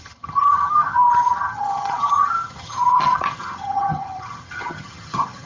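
Someone whistling a short tune of several held notes that slide from one to the next, with a sharp click about three seconds in.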